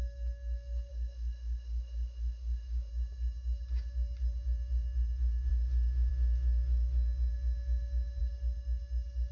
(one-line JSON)
{"title": "cologne, deutz mülheimer str, gebäude, visual sound festival, michael vorfeld - koeln, deutz mülheimer str, gebäude 9, visual sound festival, billy roisz", "description": "soundmap nrw: social ambiences/ listen to the people - in & outdoor nearfield recordings", "latitude": "50.95", "longitude": "6.99", "altitude": "49", "timezone": "GMT+1"}